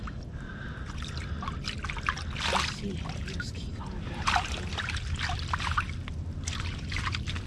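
Water splashing and sloshing in irregular bursts as a netted rainbow trout thrashes in a landing net held in the water.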